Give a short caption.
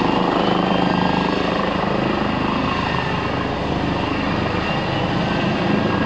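A helicopter hovering low and slowly descending to land, its rotor and engine running steadily without a break.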